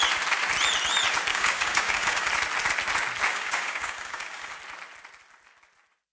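Audience applauding, with a few short high whistles about half a second in; the clapping fades out about five and a half seconds in.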